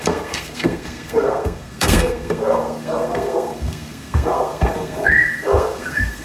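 Pit bulls whining and grumbling in short bouts, with a brief high whine about five and a half seconds in. A single sharp knock comes about two seconds in.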